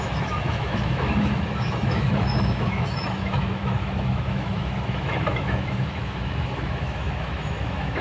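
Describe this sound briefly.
Kobelco long-reach excavator's diesel engine running steadily, with scattered clanks and scrapes of the bucket working among rocks.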